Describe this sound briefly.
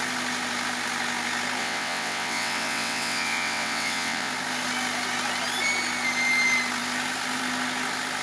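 Diesel engine of a Case 580 Super K backhoe loader running steadily while the backhoe arm digs.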